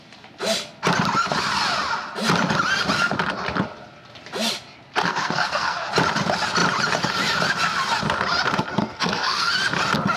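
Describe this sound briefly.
Remote-control truck's motor and drivetrain heard from on board, a high squealing whine that swoops up and down in pitch as it is driven in bursts, cutting out briefly a few times.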